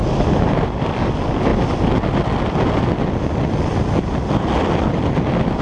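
Wind buffeting the microphone of a skier's action camera on a downhill run, with the skis hissing and scraping over packed, groomed snow.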